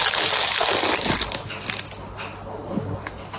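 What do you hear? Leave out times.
A shiny chocolate-candy wrapper being unwrapped by hand.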